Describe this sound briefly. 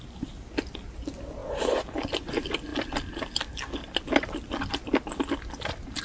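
Close eating sounds of a person chewing mushrooms in a spicy sauce, with wet crunching, squishing and smacking.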